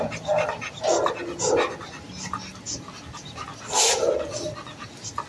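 A dog panting in short, quick breaths that sound like gasping for air, the way a dog pants to cool itself, with one louder burst about three and a half seconds in.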